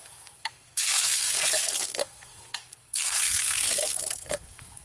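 Water gushing from the spout of a pitcher hand pump in surges, one with each stroke of the handle, twice, with short clicks in the gaps between. The pump is flushing the dirty water out of a newly dug well.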